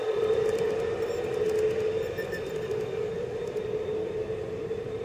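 G-scale model freight train of covered hopper cars rolling past on garden-railroad track, with a steady hum that slowly fades as the last cars go by.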